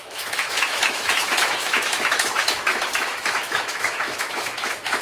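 Audience applauding: many hands clapping, starting suddenly and holding steady, then beginning to thin out near the end.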